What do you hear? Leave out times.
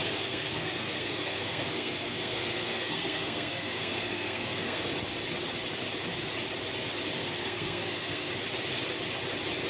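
Steady, unchanging drone of running factory machinery, with a constant hum and a high hiss and no distinct knocks or strokes.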